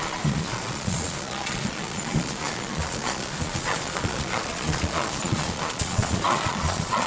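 Hoofbeats of a horse trotting on soft indoor arena footing: dull, regular thuds at about two to three a second.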